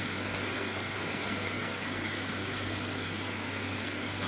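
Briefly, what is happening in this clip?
EVA shoe-sole hot and cold moulding machinery running: a steady low hum under a constant hiss, with a couple of brief faint knocks.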